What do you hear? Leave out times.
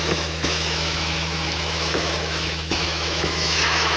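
Carpet-cleaning extraction wand, a TMF swivel wand with a 14-inch head, drawn across carpet under steady vacuum suction with the hiss of the spray, with a low steady hum under it. The sound is broken briefly by a few short clicks or dips as the wand is worked.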